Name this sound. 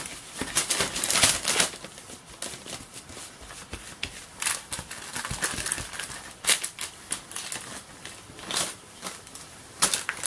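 baking paper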